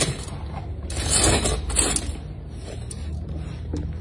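Gold jewellery being handled by hand: a few short bursts of rustling and scraping.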